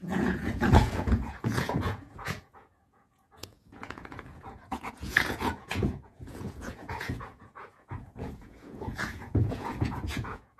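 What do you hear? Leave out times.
Two dogs play-fighting: panting and scuffling in uneven spells with short pauses.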